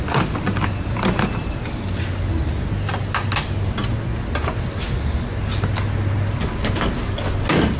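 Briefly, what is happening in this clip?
Scattered clicks and knocks of hands working plastic clips, connectors and parts on a car's front end.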